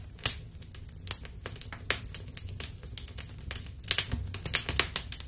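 Irregular clicks, taps and rustles of card and cellophane being handled, as the backdrop of a cardboard model theatre is swapped for a cellophane flame scene.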